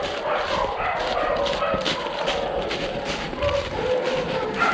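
A pack of bear hounds baying at a bear, many voices overlapping without a break, with footsteps crunching through dry leaves.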